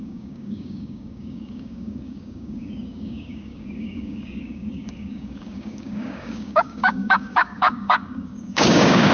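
A wild turkey gobbler gobbles, a quick run of about six notes, then about a second later a single shotgun shot, the loudest sound, that rings off and fades.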